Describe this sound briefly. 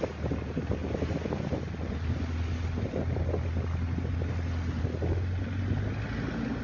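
Boat engine running at a steady pace, with wind buffeting the microphone and water splashing against the hull.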